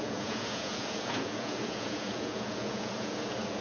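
Steady rushing noise of a commercial restaurant grill, with meat sizzling on the hot grill bars, and a light knock about a second in.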